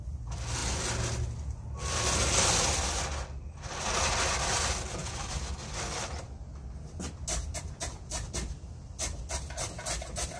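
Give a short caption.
Bamboo chopstick scraping and jabbing potting soil down around the roots in a bonsai pot.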